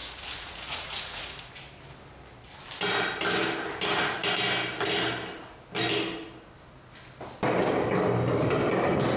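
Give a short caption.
Hard candies being crushed in a hand-cranked meat grinder: a few short spells of crunching and cracking.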